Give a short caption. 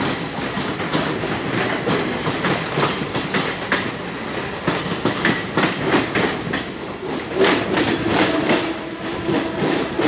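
Steel train wheels clattering over rail joints and points, with many sharp clicks over a continuous running rumble as the train rolls through a yard.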